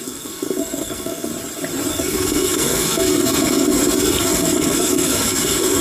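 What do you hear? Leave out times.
Kitchen tap running, a thin stream of water splashing into a mug in the sink.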